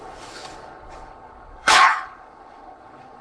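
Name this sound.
cauldron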